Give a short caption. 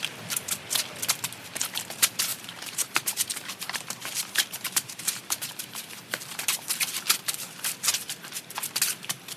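Longsword flourishing in hard-plated HEMA sparring gloves (Sparring Gloves Infinity Gauntlets). The glove plates and sword grip give a continuous stream of quick, irregular clicks and clacks.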